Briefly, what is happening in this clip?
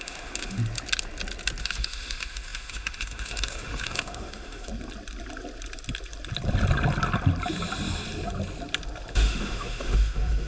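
Scuba diver's regulator breathing heard underwater.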